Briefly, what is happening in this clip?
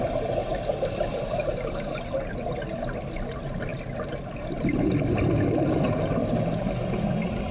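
Open-circuit scuba divers' breathing heard underwater.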